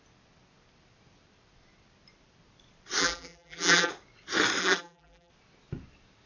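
Soba noodles slurped from a cup of dipping sauce in three loud, long sucks about two and a half seconds in, followed a second later by a single dull knock.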